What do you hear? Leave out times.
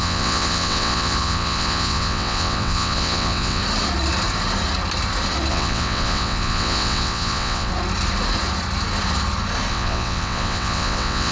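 Homemade backhoe excavator's engine running steadily, driving its hydraulics while the boom and bucket are worked from the valve levers; the sound swells briefly a few times under load. The machine is running with low oil in the tank.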